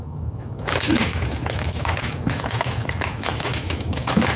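Clear plastic bag crinkling as it is handled, an irregular run of crackles starting about a second in.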